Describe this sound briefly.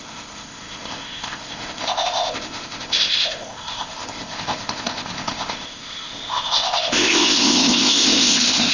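Teeth being brushed with a toothbrush, faint scratchy strokes with a few louder bursts.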